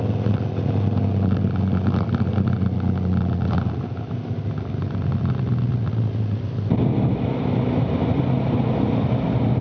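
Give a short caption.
Camera motorcycle's engine running steadily at low speed close to the microphone, with an even rush of wind and road noise.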